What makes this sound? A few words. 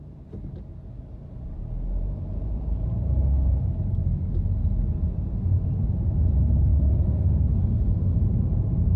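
car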